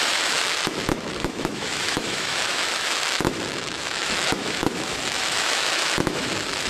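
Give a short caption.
Firework display.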